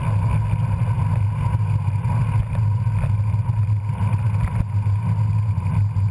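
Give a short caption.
Steady low rumble on a bicycle-mounted camera's microphone while riding: wind and road noise, loud and unchanging throughout.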